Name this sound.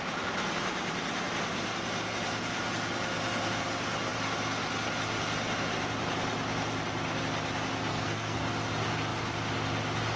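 forage harvester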